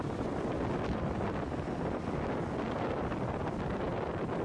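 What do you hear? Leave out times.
City street traffic: cars driving past close by over a steady hum of road noise.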